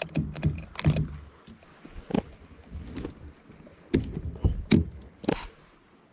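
Fishing gear being handled on a kayak: a run of small clicks, then several louder knocks and thumps against the hull and a plastic tackle box.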